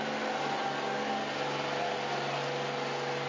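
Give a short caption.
Oliver tractor engine working hard under load while pulling a weight-transfer sled, running loud and continuous with its note shifting up and down a few times.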